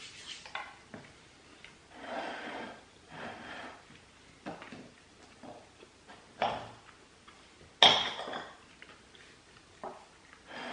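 Eating at a table: chewing and soft mouth sounds, with a table knife scraping and clinking against a plate as a crumb bar is cut. The sharpest clink, with a short ring, comes about two-thirds of the way in.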